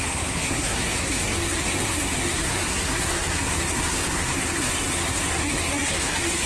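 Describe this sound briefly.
Steady rushing of the Kunhar, a fast rocky mountain river, with a low, steady idling-engine hum underneath.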